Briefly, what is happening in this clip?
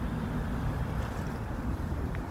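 Steady city road traffic passing on a wet street.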